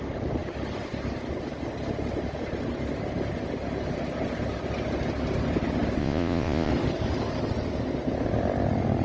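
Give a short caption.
Small motorcycle engine running while riding, its note rising and falling with the throttle.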